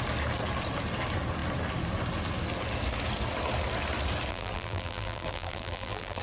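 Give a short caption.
Vegetables sizzling in oil in a cooking pot as bottle gourd slices are added and stirred with a wooden spatula.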